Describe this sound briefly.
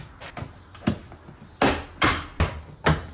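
Plastic door panel of a pickup truck being refitted: two sharp knocks as it is pressed onto the door.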